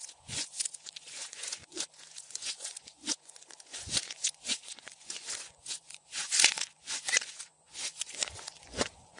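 Hands kneading and pressing glossy slime mixed with foam beads (floam): a dense run of irregular sticky crackles and pops, loudest around six and a half seconds in.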